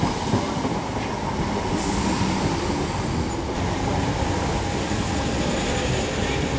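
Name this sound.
train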